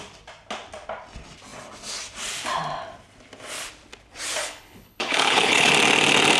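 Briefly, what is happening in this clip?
A few light handling knocks and scrapes.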